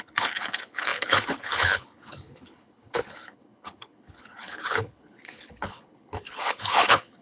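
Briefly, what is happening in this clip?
Trading-card box packaging being opened and handled: a series of irregular rasping, rubbing scrapes of cardboard and wrapper.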